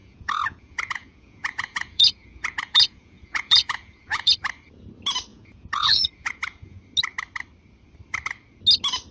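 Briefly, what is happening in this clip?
Bird-lure recording of rail and moorhen calls.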